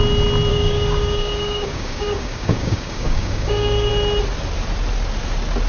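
Car horn honking at a truck turning across its path: a long steady blast of about two seconds, a quick tap, then a shorter blast, over low road rumble. A sharp knock near the end.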